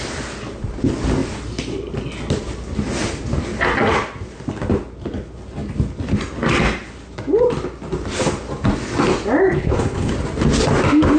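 A large cardboard shipping box being torn open by hand: irregular rips and scrapes as its flaps are pulled and torn apart.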